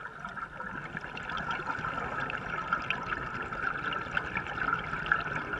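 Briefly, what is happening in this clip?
Underwater noise picked up through a camera housing on a scuba dive.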